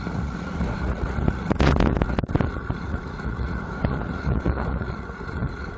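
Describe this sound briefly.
Wind buffeting the microphone of a bicycle-mounted bullet camera while riding a road bike at speed, over a steady rumble of tyres on asphalt.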